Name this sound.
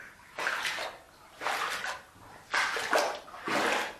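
footsteps in water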